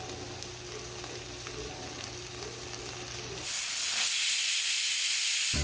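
Prawns sizzling in a steel pan over a steady low hum. About three and a half seconds in, a pressure cooker's weight valve vents steam with a loud hiss for about two seconds; the hiss is the loudest sound.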